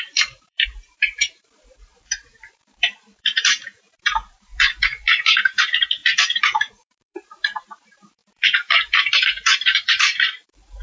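Computer keyboard typing: several quick runs of keystrokes with short pauses between them.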